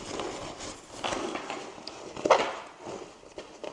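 Backpack fabric rustling as hand-handled straps are pushed into a back compartment, with a couple of short knocks, the louder one about two and a half seconds in.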